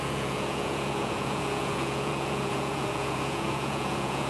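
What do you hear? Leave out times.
Cessna 172's four-cylinder piston engine and propeller running steadily in flight, a constant loud drone heard inside the cabin.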